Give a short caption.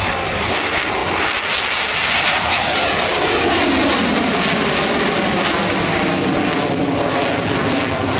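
Fighter jet taking off and climbing away under full power: loud, steady jet noise.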